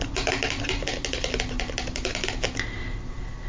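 A deck of tarot cards being handled and flicked through: a quick, dense run of light card clicks for about three seconds, then it stops.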